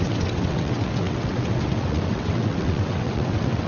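Steady faint hiss of room tone and microphone noise, with no distinct sounds.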